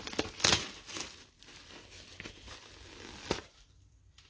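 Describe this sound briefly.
Clear plastic shrink wrap being torn and peeled off a vinyl record jacket, crinkling and crackling irregularly.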